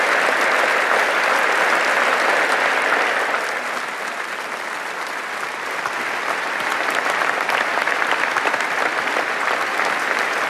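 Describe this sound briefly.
Large crowd applauding in a long, sustained ovation.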